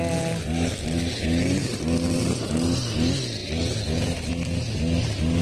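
Small petrol engine, a brushcutter used to cut the overgrown grass, running steadily, its pitch swelling up and down about twice a second as it is worked.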